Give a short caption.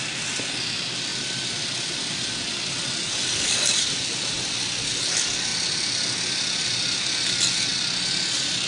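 K'nex roller coaster cars rolling along the plastic track: a steady rattling hiss that starts suddenly, with a few sharp clicks along the way.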